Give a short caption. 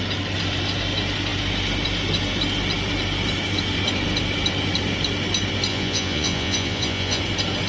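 Edge milling machine with a single milling head running steadily as it mills the edge of a steel plate, a constant machine hum.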